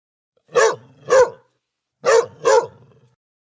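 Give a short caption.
Dogs barking.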